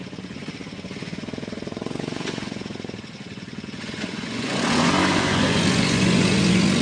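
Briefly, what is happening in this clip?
Stels ATV 800 quad bike engine running as it wades through a river, with water splashing.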